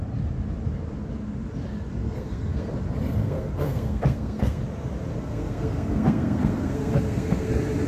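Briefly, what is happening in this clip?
South Western Railway electric multiple unit running into the platform.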